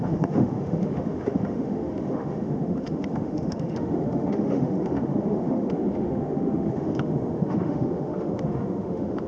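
Small sea waves lapping and gurgling against a kayak's hull in a steady wash, with scattered light ticks and splashes.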